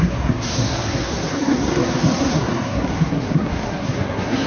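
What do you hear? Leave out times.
NJ Transit stainless-steel passenger coaches rolling past at close range, the wheels giving irregular thumps over the rail under a steady rumble and hum.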